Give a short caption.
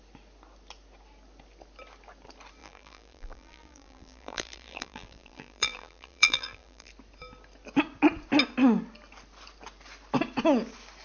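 A person eating curry with a spoon from a glass bowl.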